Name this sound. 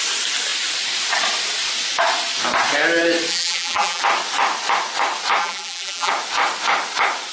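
knife chopping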